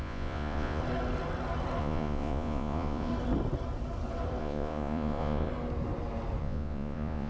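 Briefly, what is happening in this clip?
Headwind buffeting the microphone in a steady low rumble while riding an e-bike, with a faint whine from the e-bike's electric motor underneath.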